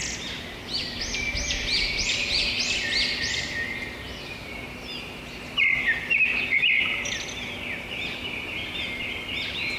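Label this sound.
bird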